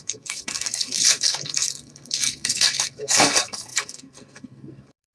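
Trading-card pack wrappers being torn open and crinkled by hand: a run of irregular crackling rustles that stops about four and a half seconds in.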